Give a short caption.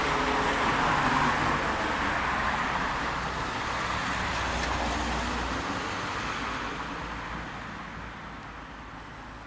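A vehicle passing by.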